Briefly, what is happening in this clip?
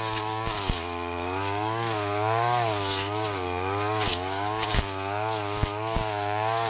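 Backpack brush cutter's small petrol engine running at high revs, its pitch wavering up and down as the spinning blade bites into thick swamp grass and ferns.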